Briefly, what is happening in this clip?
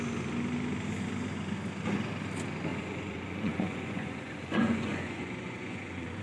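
Diesel engines of a six-wheel Hino Mega dump truck and a Cat 313D2 GC excavator running steadily at a digging site.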